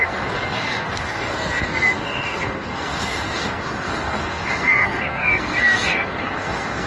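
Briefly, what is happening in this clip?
Small birds chirping in short, scattered calls over a steady outdoor hiss.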